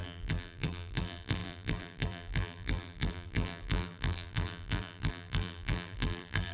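Hammer striking a socket used as a driver, steady metal-on-metal taps about three a second, pressing a new ball bearing into its bearing carrier.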